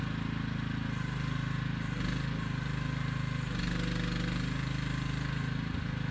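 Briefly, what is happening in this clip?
AGT QH12R mini excavator's small engine running steadily while the machine is worked, with a few sharp clanks from the machine along the way.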